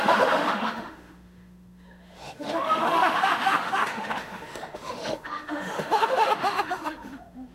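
Audience laughing at a stand-up joke: a burst of laughter at the start that fades within about a second, then a longer wave of laughter from about two and a half seconds in.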